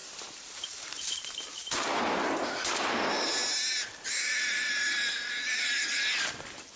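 Wild boar squealing loudly: a harsh, ragged squeal starting about one and a half seconds in, a brief break, then a second, steadier high-pitched shriek.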